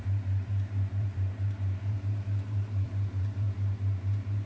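Steady low electrical hum from mains-powered equipment, pulsing evenly about six to seven times a second.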